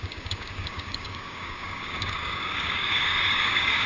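Mountain bike coasting down a paved road: irregular light clicks and rattles from the bike in the first half, then wind noise on the camera microphone rising as the bike picks up speed.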